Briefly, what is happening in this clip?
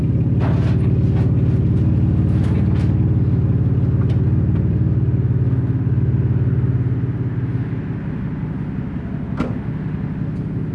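Pickup truck engine running steadily at low revs, its level dipping and rising a few times, with a few sharp knocks over the top.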